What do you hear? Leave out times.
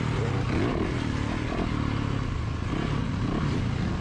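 Yamaha YZ250 two-stroke dirt bike engine being ridden hard, its revs rising and falling continuously, with wind noise.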